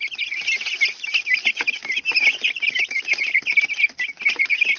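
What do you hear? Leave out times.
A brood of baby chicks peeping constantly, many at once in a tight crowd of short high chirps.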